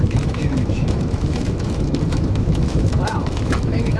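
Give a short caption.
Rain and hail hitting the car, heard from inside the cabin, as steady heavy noise dense with sharp clicks of hailstones striking.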